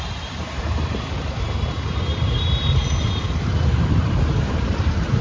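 Steady low rumble of road traffic, with vehicles running close by.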